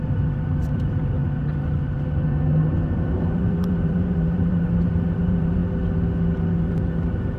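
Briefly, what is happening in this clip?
Boeing 737-700 cabin noise from a seat over the wing as the aircraft taxis: its CFM56-7B engines run at low power with a steady rumble and several steady hum tones.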